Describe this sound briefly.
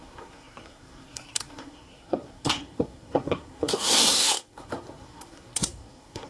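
Cordless drill driving screws through aluminum under-deck side cap trim. It runs in three bursts.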